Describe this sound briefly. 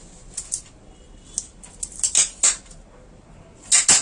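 A run of short, sharp snaps and clicks as a strip of insulating tape is pulled from its roll and taken off.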